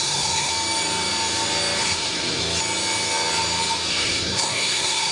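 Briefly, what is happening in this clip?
Table saw running at full speed with a steady high whine, its blade sawing through a board pushed across the table.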